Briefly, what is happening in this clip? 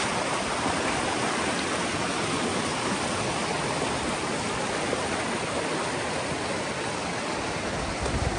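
River water rushing steadily.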